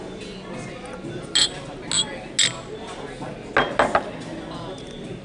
Sound effects > Objects / House appliances
Shots clink down
Shot glasses clink, put down on table.
table, clink, glasses